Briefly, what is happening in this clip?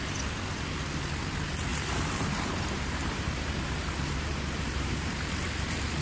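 Steady, even rush of a fast-flowing river.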